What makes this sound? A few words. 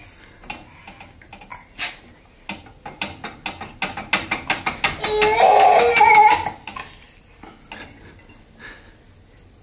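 baby gate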